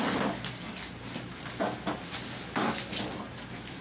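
Handling noise from a large cardboard band saw box being shifted on a hand truck: a short scraping rustle at the start, then a couple of knocks, the sharpest and loudest one near the end.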